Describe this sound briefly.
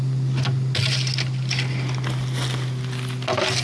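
Snap-on lid of a plastic bucket being pried off: a series of sharp plastic snaps and crackles.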